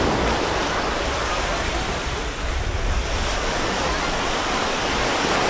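Ocean surf washing onto the beach, with wind rumbling on the microphone.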